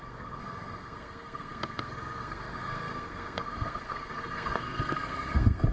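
KTM RC390's single-cylinder engine running at steady revs under way, with a few light clicks and a cluster of low thumps near the end.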